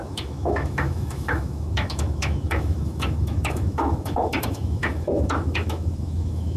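Small waves lapping and slapping against the side of a metal boat: irregular light knocks, two or three a second, over a steady low rumble.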